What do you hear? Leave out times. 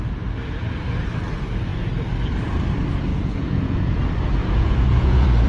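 Road traffic on a city boulevard: a steady rush of passing vehicles that grows louder.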